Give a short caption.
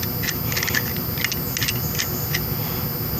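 Light clicks and taps of a small metal herb grinder being handled, its parts knocking together in the fingers.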